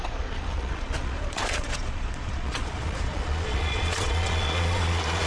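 A steady low engine hum, like a motor idling, with a few sharp clicks and knocks over it, the loudest a little under one and a half seconds in.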